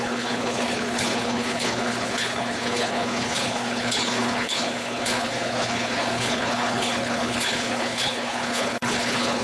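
Blacksmith's hammer striking metal on an anvil in a steady rhythm, a little under two blows a second, stopping near the end. A steady machine hum runs underneath.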